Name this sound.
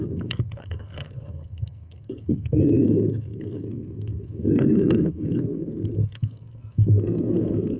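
underwater water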